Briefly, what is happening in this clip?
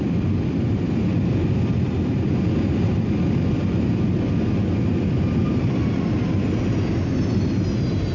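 Boeing 757-200 with Rolls-Royce RB211 engines, heard from a seat beside the wing while rolling on the taxiway after landing: a loud, steady rumble with a high engine whine.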